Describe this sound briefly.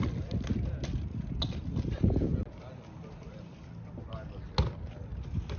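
BMX bike tyres rolling on a concrete sidewalk during wheelie tricks, a steady low rumble broken by four sharp knocks as the wheels drop onto the pavement.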